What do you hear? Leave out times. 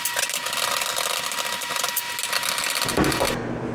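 Hand-held crank can opener cutting around the lids of tin cans.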